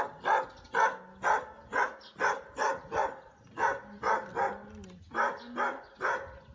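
A dog barking repeatedly at about two barks a second, stopping shortly before the end.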